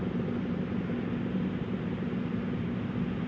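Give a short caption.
Werden P-127 single-tone rotating warning siren, with a collapsed intake, winding down.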